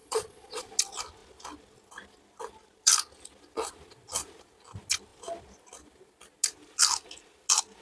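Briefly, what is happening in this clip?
Close-miked chewing and crunching as a person eats crisp fried gourami and raw green vegetables.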